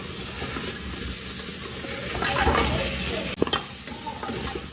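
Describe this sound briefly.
Meat and onions sizzling as they brown in an aluminium pressure-cooker pot, stirred with a wooden spoon, with a few sharp knocks of the spoon against the pot.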